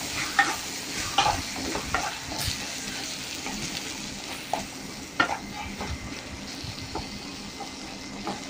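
A spoon stirring a thick dry-fish and brinjal gravy in a clay pot, with scattered scrapes and taps against the pot. Under them is a faint sizzle of the gravy cooking in its oil, fading toward the end.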